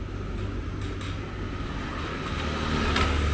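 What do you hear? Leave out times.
A car passing close by.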